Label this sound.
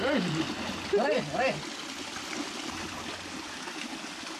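spring water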